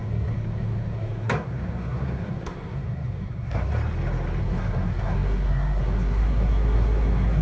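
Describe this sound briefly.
Compact tractor engine running with a PTO stump grinder attached.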